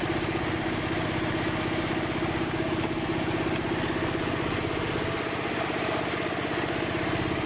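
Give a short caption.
A small engine running steadily at an even pitch, at the machine spraying feed pellets into a pond of pangasius catfish.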